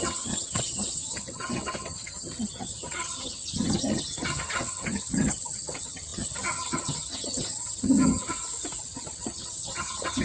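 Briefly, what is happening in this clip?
Rural outdoor background: a steady high-pitched hum.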